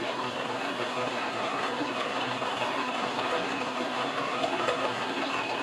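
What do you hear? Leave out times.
Milling machine spindle running steadily with a center drill chucked in it, being tried as an engraving tool.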